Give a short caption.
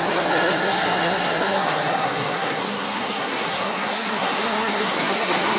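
Jet airliner engines idling as the aircraft taxi: a steady rushing hiss with a faint low hum.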